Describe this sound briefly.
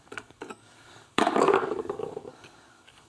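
Metal-on-metal clicks and clinks of hand tools and the clutch hub nut on an Aermacchi motorcycle engine, as the loosened nut is taken off.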